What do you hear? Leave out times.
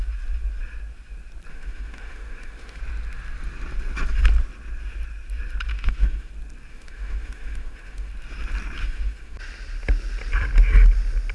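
Wind buffeting an action camera's microphone during a fast downhill run on snow: a steady low rumble that swells and eases, with the hiss and scrape of snow sliding underneath and a few short knocks.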